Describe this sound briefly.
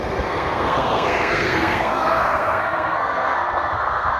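Motorway traffic going past at speed.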